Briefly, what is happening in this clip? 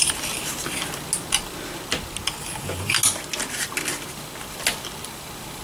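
Scattered small clicks and light metallic clinks of hands working screws and small parts on an RC truck chassis while removing its motor, with a few sharper taps.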